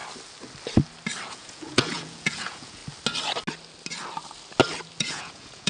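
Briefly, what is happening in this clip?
Diced vegetables and egg stir-frying in a metal wok: a spatula scrapes and knocks against the pan over a sizzle.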